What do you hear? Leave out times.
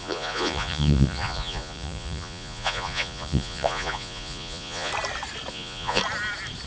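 Birds calling again and again in short, arching calls.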